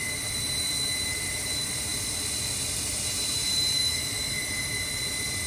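Jakel inducer motor of a Carrier gas furnace running with a terrible, steady high-pitched whine over a low rumble. The owner traces the whine to the inducer motor, which seems wobbly.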